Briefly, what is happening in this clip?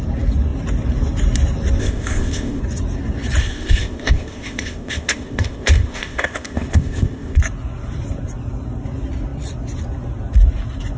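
Stihl trimmer recoil starter being handled while its starter rope is wound onto the plastic rope rotor: the cord scraping and rubbing through the housing, with scattered clicks and knocks of the plastic parts.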